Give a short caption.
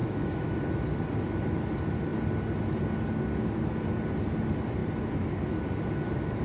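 Steady cabin noise of a Boeing 737 airliner in flight, heard at a window seat over the wing: an even, low rush of engines and airflow with a faint steady hum.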